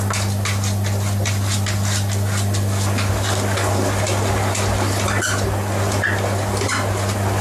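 Kitten pawing inside a washing machine's metal drum: irregular light taps and clicks of claws on the drum, with a few louder taps from about five seconds in, over a steady low hum.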